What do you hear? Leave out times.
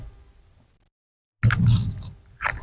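A few short throat and mouth noises from a man at the microphone, like a throat clear and quick breaths, with dead silence between them.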